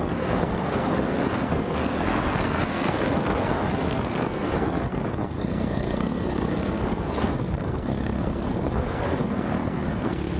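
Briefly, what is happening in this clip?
Dirt bike engine running as the bike is ridden along a dirt trail, with wind buffeting the mounted camera's microphone.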